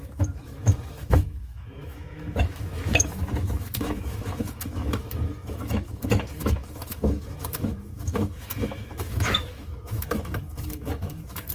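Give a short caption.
Hands and tools knocking and clicking on under-sink plumbing: a quick, irregular run of small knocks.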